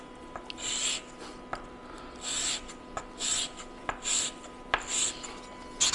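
A Macor machinable glass-ceramic rod rubbed across 600-grit sandpaper: separate short scratchy strokes about once a second, then about six seconds in a fast, continuous back-and-forth sanding. The ceramic abrades very easily, almost like chalk.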